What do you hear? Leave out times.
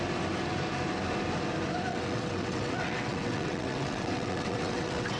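Open-die hydraulic forging hammer striking a hot workpiece.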